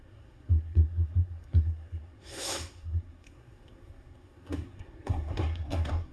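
Soft low thumps and knocks at a desk, in two short runs, with faint clicks and one brief hiss about two and a half seconds in.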